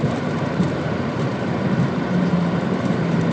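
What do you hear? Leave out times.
Boeing 737-800 on the landing rollout, heard from the cockpit: a steady roar of engines, airflow and wheels on the runway.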